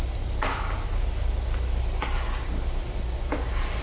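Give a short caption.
Plastic squeegee working a vinyl decal onto an ATV's plastic fender: about four strokes, each opening with a sharp click and trailing off in a soft scrape. A steady low hum runs underneath.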